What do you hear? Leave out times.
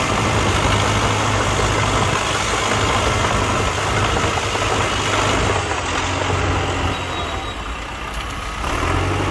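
Diesel engine of heavy earthmoving machinery running steadily with a strong low hum.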